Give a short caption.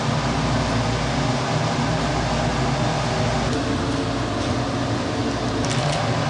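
Steady mechanical hum of a commercial kitchen's fans and gas range, with a few light clinks of steel bowls and spoons.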